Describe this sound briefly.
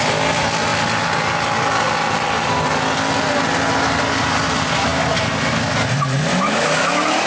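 A car engine held at high revs with tyre squeal from a burnout.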